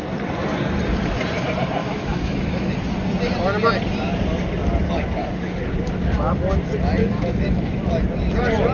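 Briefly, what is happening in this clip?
Several people talking in the background over a steady low hum.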